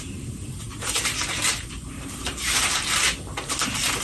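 Bible pages being leafed through: faint paper rustling in several brief bursts.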